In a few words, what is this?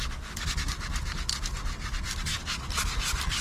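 rag wiping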